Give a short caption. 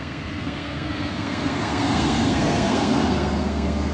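Heavy diesel trucks climbing a steep hill, engines working hard under load.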